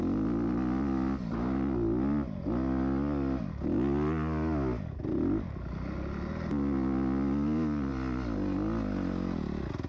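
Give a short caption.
Dirt bike engine being ridden hard, its pitch rising and falling over and over as the throttle is opened and backed off.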